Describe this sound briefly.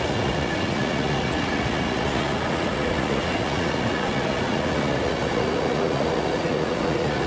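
A train running close by.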